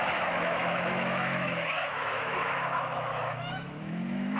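Subaru Impreza hillclimb car at full throttle with loud tyre skidding as it slides wide through a bend. Near the end the engine note rises sharply as the car leaves the road.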